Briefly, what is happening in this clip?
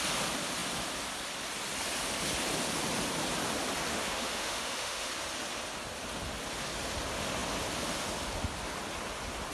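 Small sea waves breaking and washing up a sandy beach.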